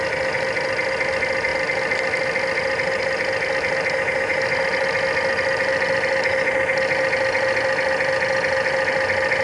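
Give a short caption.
Steady whine of radio-controlled scale model machinery running, several fixed tones held throughout.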